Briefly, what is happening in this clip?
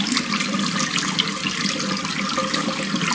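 Bathroom tap running steadily into the sink, with water splashing as face wash is rinsed off the face by hand.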